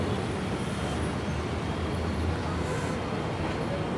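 Steady low rumble of passing street traffic, with no breaks.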